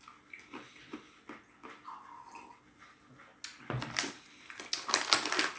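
A mouthful of cheese-flavoured peanuts being chewed close to the microphone: soft crunching at first, with a run of louder crunches from about three and a half seconds in.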